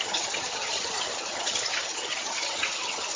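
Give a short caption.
Heavy thunderstorm rain pouring down in a steady, dense hiss, with many small drop splashes close by.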